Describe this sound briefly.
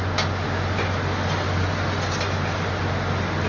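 Steady low drone of solid-fuel steam boiler plant machinery, a fan-like hum under a constant rushing noise. A few sharp clicks and knocks from a shovel working at the open firebox.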